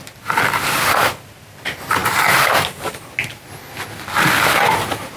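Steel smoothing trowel drawn through wet brick-slip compound on a wall: about four gritty scraping strokes, each under a second, as a 3 to 4 mm coat is spread.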